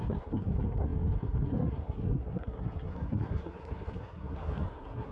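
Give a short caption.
Wind buffeting the microphone and a rough low rumble from a self-balancing one-wheel electric board rolling over gravel, with a faint steady hum underneath.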